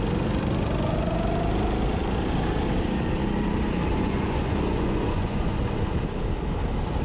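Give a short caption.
Go-kart's small engine running under load.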